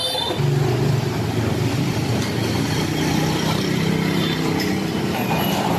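A motor vehicle's engine running close by, steady and loud.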